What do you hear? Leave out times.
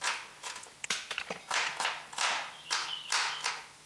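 Kitchen knife chopping red onion on a plastic cutting board.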